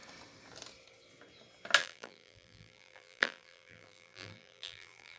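Kitchen handling noise: two sharp knocks about a second and a half apart, with a few lighter clicks and clatters around them.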